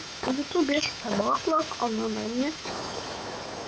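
A person's voice speaking quietly for the first two and a half seconds or so, then near silence.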